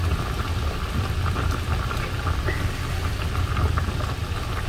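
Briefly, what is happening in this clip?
Pot of young burdock stems boiling in water on the stove: faint, irregular bubbling with small scattered pops over a steady low hum.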